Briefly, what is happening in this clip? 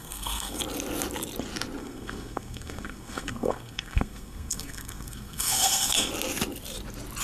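A person biting into and chewing firm raw fruit, with irregular crunches between softer chewing.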